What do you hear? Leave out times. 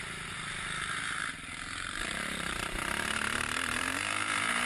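Motocross motorcycle engine heard from on board, revving up and dropping back again and again as the throttle opens and shuts.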